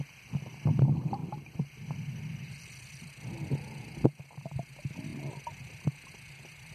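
Underwater audio from a submerged camera: muffled rumbling and sloshing of water with scattered knocks and clicks. There is a loud burst of rumbling about half a second in and a single sharp knock about halfway through, over a faint steady hiss.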